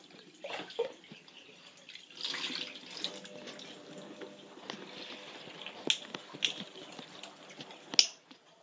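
Water splashing and pouring in a stainless steel kitchen sink as a wet puppy is washed by hand, with a few sharp knocks against the sink. The loudest knock comes near the end.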